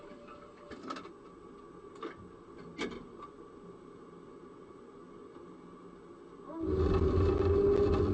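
Inside a stopped tram's driver cab: a low steady hum with a few sharp clicks. About seven seconds in, the sound jumps to the much louder running noise of a tram under way, a low rumble with a steady whine over it.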